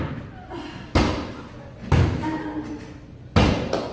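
Inflatable beach ball slapped back and forth by hand, a sharp hollow thump roughly once a second, five strong hits with a few lighter taps between, each echoing briefly in a large hall.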